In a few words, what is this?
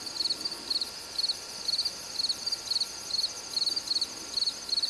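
insects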